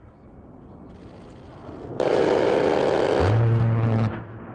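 A-10 Thunderbolt II's 30 mm GAU-8 Avenger rotary cannon firing a burst. A sudden loud ripping roar starts about two seconds in and turns into a deep, fast buzzing drone, then cuts off abruptly about two seconds later.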